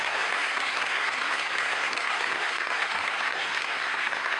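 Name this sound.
audience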